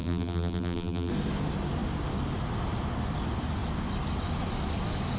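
Heavy engines of a large carnival cart running with a steady low drone as the cart rolls slowly past.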